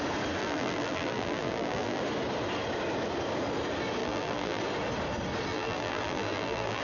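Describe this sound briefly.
Freight train of ethanol tank cars rolling past.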